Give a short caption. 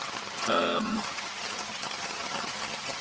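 Steady rain falling.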